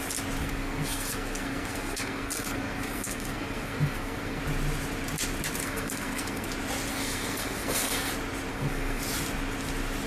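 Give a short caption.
Trading cards and clear plastic card sleeves handled close to the microphone: scattered light clicks and rustles.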